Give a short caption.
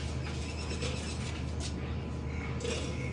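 Crisp toasted sandwich rasping and scraping on a wooden cutting board as it is handled and cut, with small clicks. A low steady hum runs underneath.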